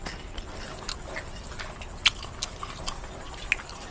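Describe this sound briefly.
People eating rice and curry with their hands from steel plates: chewing, with irregular sharp clicks and smacks.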